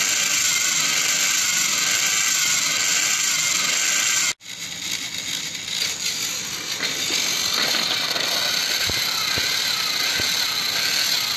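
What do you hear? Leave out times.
Battery-powered toy train motors whirring, with gears rattling, as the locomotives strain head-on against each other on plastic track.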